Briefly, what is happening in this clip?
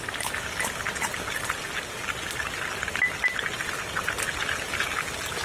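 Whole fish frying in hot oil in a pan: dense sizzling and crackling.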